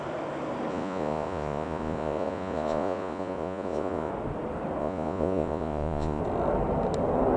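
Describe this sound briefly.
AgustaWestland AW169 helicopter flying overhead.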